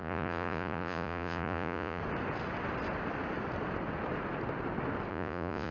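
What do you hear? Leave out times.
Steady loud rush of airflow and motor noise picked up by a camera riding on a model airplane in flight.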